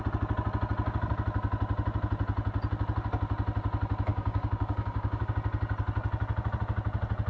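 ATV engine idling with a steady, even low pulse that holds its pace throughout.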